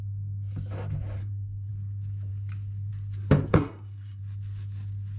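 Hand work on a plastic RC buggy's parts and small tools at a workbench. A short scratchy rustle comes about half a second in, two sharp knocks a little past halfway are the loudest sounds, and light clicks follow, all over a steady low hum.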